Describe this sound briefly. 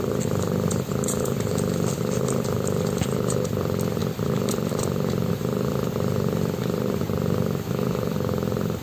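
Cat purring steadily and without a break: a mother cat nursing her newborn kittens, a sign of contentment.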